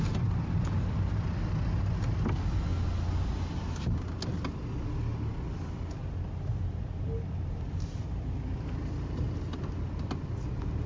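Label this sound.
vehicle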